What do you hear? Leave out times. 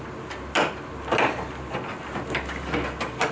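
Plastic GraviTrax marble-run pieces clicking and knocking as they are fitted onto the base plates and set down on the table. The clicks come at irregular intervals.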